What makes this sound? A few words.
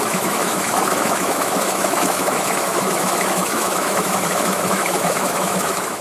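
stream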